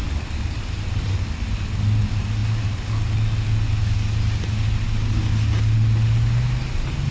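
A low, steady rumble that grows stronger about two seconds in and eases off near the end.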